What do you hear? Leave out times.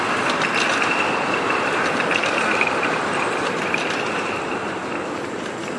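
A ride-on miniature railway train's cars rolling past steadily, wheels clicking over the rail joints, with a steady high-pitched whine that wavers slightly in pitch.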